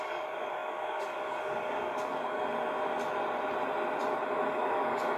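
Model ALe 803 electric railcar under way, its sound decoder playing the running sound of the electric railcar. The sound is a steady electric hum with one held tone, growing slightly louder, with faint ticks about once a second.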